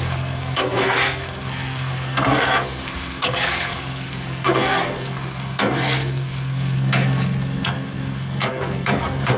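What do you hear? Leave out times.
Metal spatula scraping and tapping on the steel top of a Blackstone griddle.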